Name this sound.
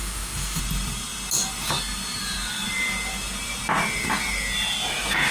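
art supplies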